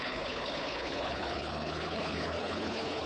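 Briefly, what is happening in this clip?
A John Deere tractor's engine running loudly, its pitch rising and falling a little as the revs change.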